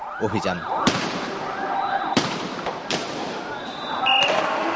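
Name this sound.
gunfire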